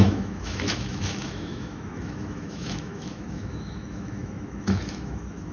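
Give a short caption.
Irregular crinkles and clicks of plastic cling film being handled and smoothed out on a granite countertop.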